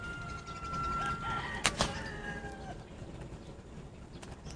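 A rooster crowing: one long drawn-out call that drops in pitch at the end. Two sharp clicks come about two seconds in.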